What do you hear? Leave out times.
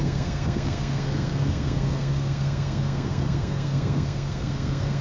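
Heavy dump truck's diesel engine running steadily under a full rock load.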